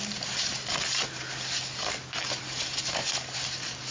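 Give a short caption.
Worn paper dollar bills rustling and flicking as they are counted and sorted by hand: faint, irregular soft clicks and crinkles.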